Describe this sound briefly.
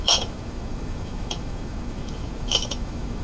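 Plastic packaging being picked at and peeled off small lithium-ion batteries by hand.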